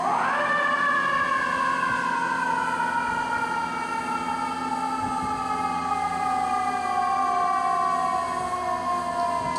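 Fire engine's mechanical siren wound up once, rising sharply in pitch in under a second, then slowly winding down as it coasts. A steady low drone runs underneath.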